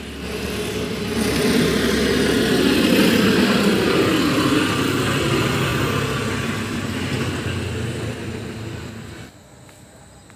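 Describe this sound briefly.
A motor vehicle passing by.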